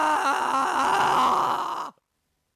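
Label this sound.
human voice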